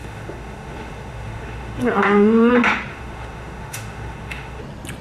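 A voice makes a wordless, drawn-out sound with a wavering pitch for about a second, about two seconds in. Near the end come a few light clinks of dishes.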